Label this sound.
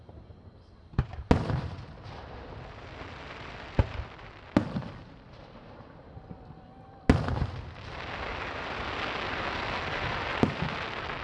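fireworks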